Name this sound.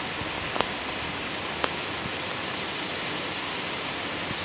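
cicada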